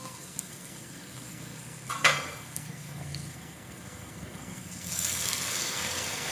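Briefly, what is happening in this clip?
Marinated soya chunks deep-frying in hot oil.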